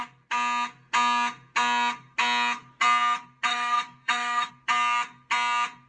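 Simplex 2903-9101 fire alarm horn sounding loud, evenly pulsed blasts, about three every two seconds: the Simplex 2001 system in alarm after its pull station was pulled.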